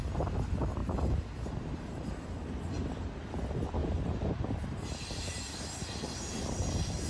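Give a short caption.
BNSF freight train's well cars rolling past on a curve.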